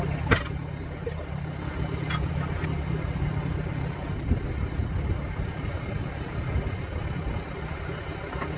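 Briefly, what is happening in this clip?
An engine idling steadily as a low hum.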